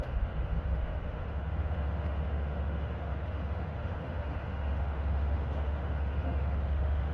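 The Salmon River flowing over a shallow, rocky bank: a steady rush of water, over a steady low rumble.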